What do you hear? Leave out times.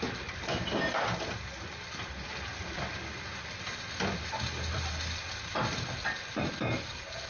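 Wooden cooking stick stirring and pressing stiff ugali in a metal pot on a gas stove: scraping and soft slaps.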